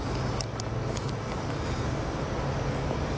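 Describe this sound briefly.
A steady low motor hum with a few faint clicks.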